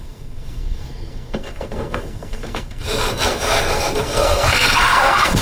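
Large hand plane shaving along the edge of a wooden bass fretboard, cutting a compound radius: light scraping at first, then one long, louder shaving stroke in the second half that ends in a sharp knock.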